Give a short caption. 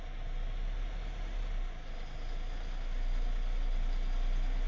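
Heavy lorry's diesel engine idling steadily, with a few sharp clicks over the hum.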